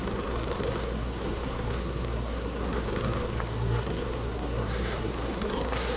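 A large orange tabby cat purring steadily, close to the microphone.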